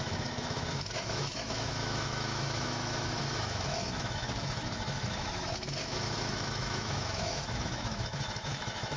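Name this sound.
tiller engine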